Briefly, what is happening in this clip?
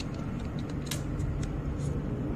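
A sheet of paper being folded and creased by hand into a paper airplane, with scattered crisp crackles and clicks of the paper over a steady low hum.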